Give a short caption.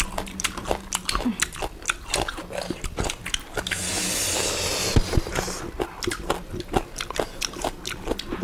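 Close-miked mouth sounds of people eating raw lemon slices: many short wet chewing and smacking clicks.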